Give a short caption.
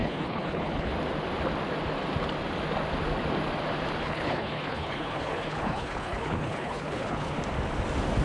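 Seawater washing and wind buffeting the microphone, a steady rushing noise that swells and eases now and then.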